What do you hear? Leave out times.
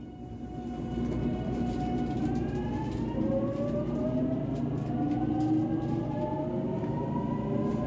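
JR Kyushu 813 series electric train accelerating, heard from inside the passenger car. The inverter-driven traction motors whine, first holding and stepping in pitch.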